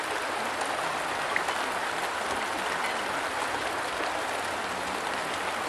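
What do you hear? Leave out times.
Steady rain falling: an even hiss with a few sharper drop ticks now and then.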